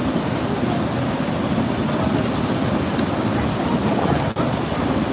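River water pouring over a concrete dam spillway and churning in the pool below: a steady rush of white water, with a momentary dropout about four and a half seconds in.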